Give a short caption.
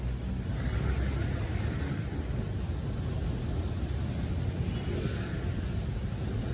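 A motor vehicle on the move in traffic: steady engine and road rumble.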